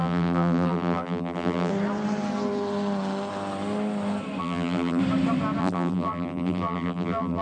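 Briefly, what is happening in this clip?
Autograss race car engines running hard, the notes rising and falling as the cars lift for the corners and accelerate again, with several engines heard at once.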